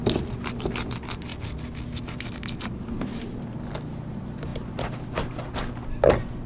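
A knife cutting and scraping at a swordfish carcass during cleaning: a rapid series of short scraping strokes, with a low steady hum underneath.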